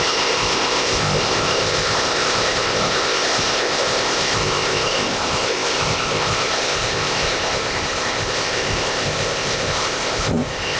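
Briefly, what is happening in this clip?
Handheld hair dryer blowing steadily while hair is being styled.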